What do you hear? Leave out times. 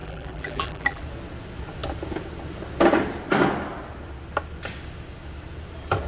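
Scattered light clinks and knocks of hard objects being handled over a steady low hum.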